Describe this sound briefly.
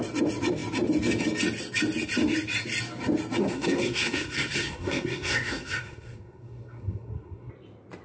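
Metal spatula scraping rapidly and repeatedly across a flat black griddle (tawa), working under a thin flour pancake to loosen it from the pan.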